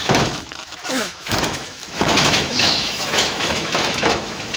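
Insulated garage door being lifted by hand, rolling along its tracks in uneven surges, loudest about two seconds in. The opener's trolley is released so that the door's spring balance can be checked.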